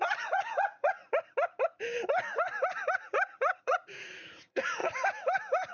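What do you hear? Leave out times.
A man laughing hard and uncontrollably.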